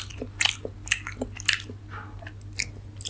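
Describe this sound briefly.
Close-up chewing and wet lip smacks of a person eating steamed chicken momos.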